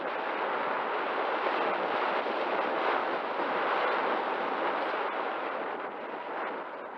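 Airflow rushing over the microphone of a camera riding on an RC glider in flight, motor off with the propeller folded. The rush grows louder toward the middle and eases off near the end.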